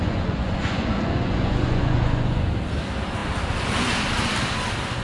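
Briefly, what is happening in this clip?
Honda ADV 150 scooter's single-cylinder engine running on the move amid road traffic, its pitch stepping up and down with the throttle.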